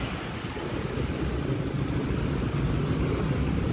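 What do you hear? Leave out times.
Wind buffeting the microphone of a Honda Click 125i scooter on the move, with road and traffic noise underneath.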